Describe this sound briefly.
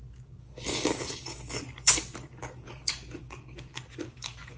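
A person eating close to the microphone: chewing and mouth sounds.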